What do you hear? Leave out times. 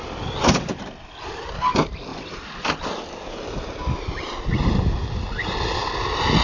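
Brushless electric motor of an Arrma Mojave 1/8-scale RC monster truck on a 5S battery, whining up and down in pitch as it accelerates and lets off.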